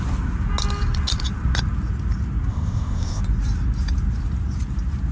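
Small metal clinks and clicks as a camping stove is fitted and screwed onto a gas canister: three sharp clinks in quick succession about half a second in, then fainter ticks. A steady low rumble of road traffic runs underneath.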